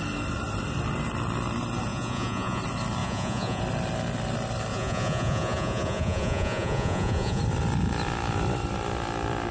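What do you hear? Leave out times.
Radio-controlled scale model CH-47 Chinook tandem-rotor helicopter in flight.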